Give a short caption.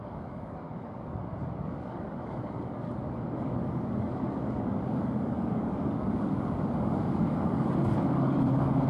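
Class 47 diesel locomotive's Sulzer twin-bank engine running with a steady low drone as it hauls a train into the platform.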